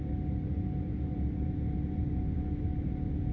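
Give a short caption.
Boeing 787-8 Dreamliner jet engine and airflow heard inside the passenger cabin by a window over the wing: a loud, steady drone with a held hum running through it.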